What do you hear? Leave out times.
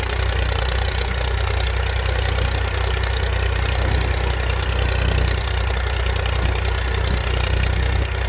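IMT 539 tractor's three-cylinder diesel engine running steadily under load while pulling a plough through the soil.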